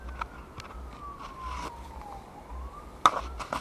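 A siren wailing, one tone slowly rising and falling in pitch, with a few sharp clicks and knocks over it, the loudest about three-quarters of the way through.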